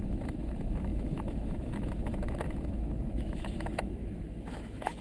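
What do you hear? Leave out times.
A vehicle driving slowly over a rough dirt trail, heard from inside the cab: a steady low rumble of engine and tyres, with a few sharp knocks and rattles.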